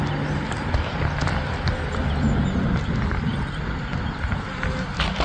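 Low, wavering buzz of insect wings at a hive entrance, from Asian honeybees clustered on the landing board and a yellow-legged hornet hunting them, with a few faint ticks.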